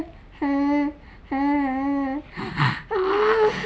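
A voice cooing in a string of drawn-out, level vowel-like notes, four or five of them with short gaps, and a brief breathy puff partway through.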